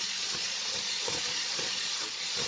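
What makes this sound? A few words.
hand mixer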